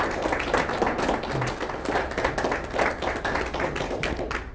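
A small audience applauding with quick, dense clapping that dies away near the end.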